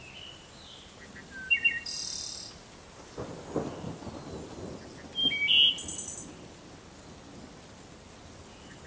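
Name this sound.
birds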